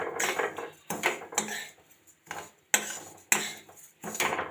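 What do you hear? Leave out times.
Slotted steel spoon scraping and stirring sesame seeds around a steel kadhai as they roast, in repeated irregular strokes with the seeds rustling against the pan.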